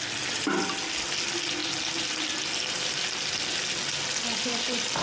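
Butter and olive oil sizzling steadily in a hot pan as pieces of raw chicken are laid in to sear, with a short clatter about a second in.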